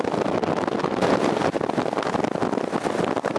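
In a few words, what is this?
car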